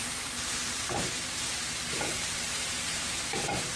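Carrot ribbons and broccoli sizzling in olive oil in a skillet, a steady hiss. A wooden spatula stirs them, scraping against the pan three times.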